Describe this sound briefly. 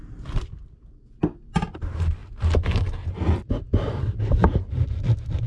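Kitchen knife cutting through a whole pineapple on a wooden cutting board: irregular sawing and scraping of the blade through the tough rind and flesh, with knocks of knife and fruit on the board.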